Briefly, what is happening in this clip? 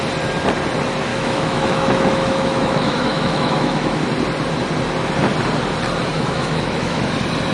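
Steady low rumble of boat engines on the water, with a constant hum and wind buffeting the microphone.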